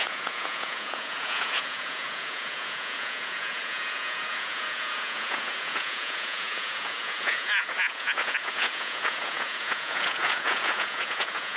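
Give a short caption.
A ferry boat under way through choppy water.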